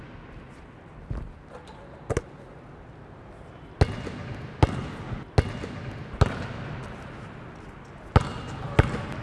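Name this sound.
basketball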